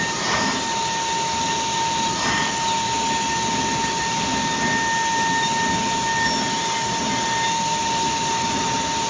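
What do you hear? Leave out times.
Milling spindle of a Kongsberg XP cutting table spinning at 55,000 rpm while routing 1-inch Gator foam board: a steady high whine over a rushing cutting noise, with a few brief clicks as the head moves.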